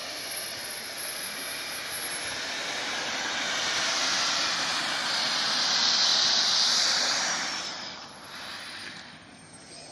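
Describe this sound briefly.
Radio-controlled model jet's small turbine engine, a high whine over a rushing blast as the model rolls along the runway.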